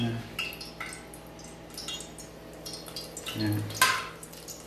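Cooking oil heating in a non-stick frying pan, crackling and popping in small clicks as a spoon stirs it, with a sharp clack of the spoon against the pan about four seconds in.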